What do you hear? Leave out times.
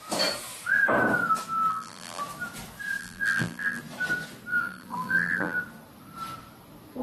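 A person whistling a short tune in separate high notes, one or two of them sliding down, with a few light knocks and clatters in between.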